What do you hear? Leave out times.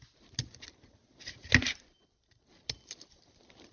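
Steel parts of an AR-15 bolt carrier group clicking and clinking as it is taken apart by hand: about six separate sharp clicks spread out.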